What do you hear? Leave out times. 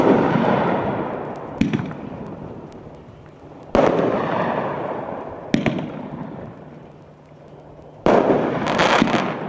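A "Whoop-ass! (100% Pure)" 500 gram consumer fireworks cake firing shot after shot.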